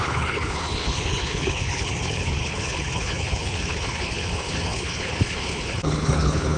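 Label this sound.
golf club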